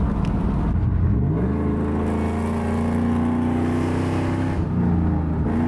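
A truck's engine heard from inside the cab while driving under load. The revs climb about one and a half seconds in, hold steady, then change pitch briefly around four and a half seconds in as if shifting, and carry on.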